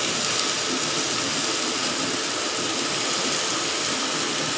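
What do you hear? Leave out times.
Chicken pieces sizzling on a ridged grill pan over a portable butane stove burner, a steady hiss with no break.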